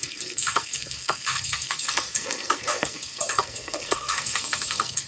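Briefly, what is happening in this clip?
Eggs clicking faintly against each other and a plastic bowl as they are rinsed under a running tap, with quick irregular clicks throughout.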